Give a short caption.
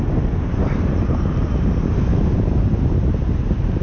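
Strong wind buffeting the microphone: a loud, steady low rumble that covers everything else.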